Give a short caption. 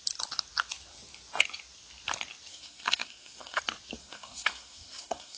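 Close-miked chewing of soft, sticky cream-cheese-filled chapssaltteok (glutinous rice cakes), heard as many short mouth clicks at an irregular pace.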